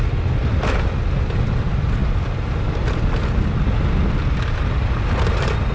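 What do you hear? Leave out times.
Wind buffeting and rumbling on the microphone of a moving motorcycle on a gravel road, with the bike's running and tyre noise beneath and a few sharp crackles along the way.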